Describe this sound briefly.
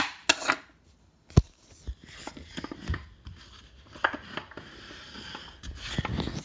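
Handling noise from a phone held close to the microphone.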